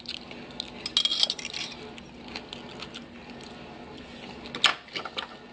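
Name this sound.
cutlery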